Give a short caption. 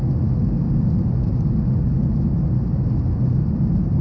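Steady cabin noise of a Boeing 737 in flight, heard inside the passenger cabin: a constant low rumble of the turbofan engines and rushing air, unchanging throughout.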